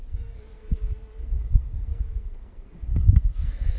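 Honeybees buzzing as they work flowering buckwheat, with one bee humming steadily close by for about two seconds. A low rumble runs underneath, and a couple of sharp clicks come near the end.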